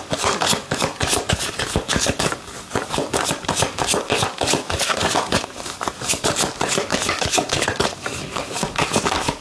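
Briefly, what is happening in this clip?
A deck of tarot cards being shuffled by hand, the cards sliding and clicking against each other in quick runs with short pauses between them.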